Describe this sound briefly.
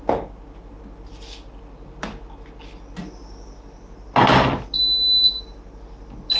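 Gorenje induction hob's touch controls beeping.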